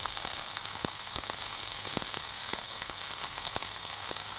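Pork sausage sizzling on a charcoal grill grate: a steady hiss with frequent small crackling pops.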